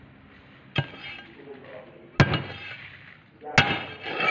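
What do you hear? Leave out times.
Hammer blows on the steel pressing plate of a manual paving-block mould, compacting the concrete mix.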